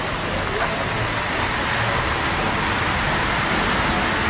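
Steady hiss of city traffic on wet streets, with tyres on the wet road, growing a little louder and then cutting off abruptly near the end.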